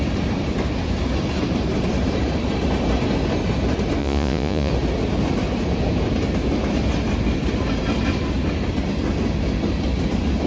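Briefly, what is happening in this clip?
Empty covered hopper cars of a CN freight train rolling past, a steady rumble with the clickety-clack of steel wheels over the rail joints.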